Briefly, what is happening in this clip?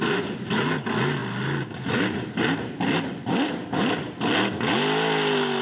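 Supercharged 540 cubic-inch big-block V8 on alcohol, with a 14-71 blower, revving hard again and again as the mud truck churns through deep mud.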